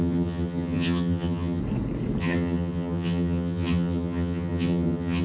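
Close-miked eating sounds: a person chewing and biting stewed chicken and rice, with a handful of short sharp mouth clicks, the loudest about two and a half seconds in.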